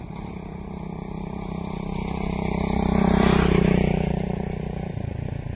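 A motor vehicle's engine passing close by, growing louder to a peak about three and a half seconds in, then fading away.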